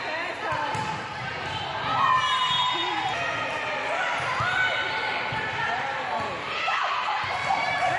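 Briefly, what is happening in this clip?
A volleyball being played during a rally on an indoor court, with the ball struck several times and players and spectators calling out over it, echoing in a large gym.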